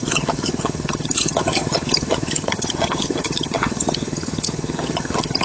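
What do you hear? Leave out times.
A person chewing raw spiny lobster meat, with wet mouth clicks and lip smacks, and scattered sharp clicks throughout.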